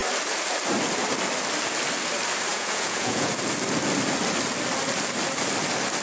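Heavy tropical downpour: dense, steady hiss of rain pouring onto grass, paths and trees. A low rumble joins in about half a second in and eases off after a couple of seconds.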